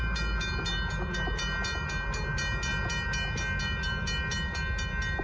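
Railroad grade-crossing warning bell ringing steadily at about four strokes a second, over a low rumble.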